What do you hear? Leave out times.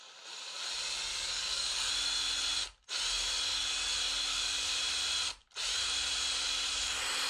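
Cordless power drill with a very small bit drilling a pilot hole into the centre of a pop rivet on an inline skate's cuff.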